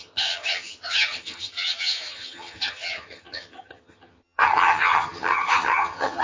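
Small dog yipping and barking in quick short bursts. About four and a half seconds in, a cut brings a louder, busier stretch of yapping.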